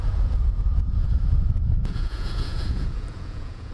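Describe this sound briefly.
Wind buffeting a microphone inside a motorcycle helmet while riding a Suzuki SVF650 Gladius on wet roads, a dense low rumble.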